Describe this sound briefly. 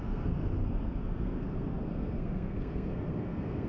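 A moving vehicle's engine running along with steady wind and road noise.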